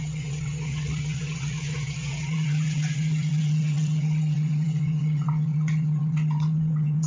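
Chicken and chopped carrot frying in a wok: a steady sizzle with scattered small pops and ticks, over a steady low hum. The sizzle grows a little louder about two and a half seconds in.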